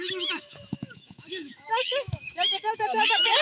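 Several people shouting and calling out at high pitch, without clear words. It eases off about half a second in and rises again into a louder burst of yelling near the end.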